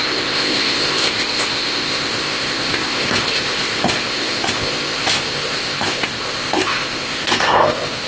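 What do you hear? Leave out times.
Machete striking green bamboo.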